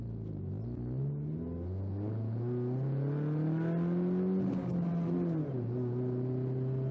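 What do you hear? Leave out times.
Honda Civic ED6's D15B2 1.5-litre four-cylinder engine breathing through an R&D Thermal aftermarket exhaust, heard from inside the cabin while driving.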